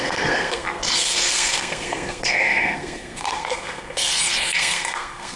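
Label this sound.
spray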